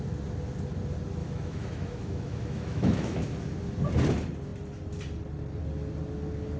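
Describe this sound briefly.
MAZ-105 city bus heard from inside while under way: a steady engine drone and road rumble.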